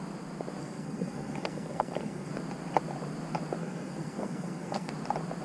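Steady high-pitched insect hum in summer woodland, with scattered light clicks and ticks, and a sharper knock near the end as the camera is handled.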